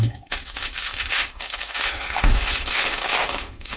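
Plastic trading-card pack wrappers crinkling and rustling as packs and cards are handled and opened, with a dull knock on the table about two and a half seconds in.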